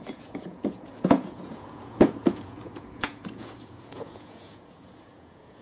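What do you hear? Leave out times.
Handling noise: light clicks, knocks and scrapes as small steel engineer's squares are set into their foam-lined wooden case and the case is closed.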